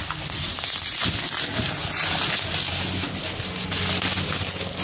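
Plastic bubble wrap crinkling and rustling as hands unwrap a boxed phone, a dense run of small crackles throughout.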